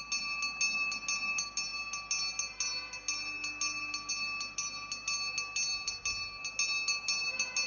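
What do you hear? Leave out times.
A temple hand bell rung continuously with rapid, even strokes, its steady ringing tones sustained throughout.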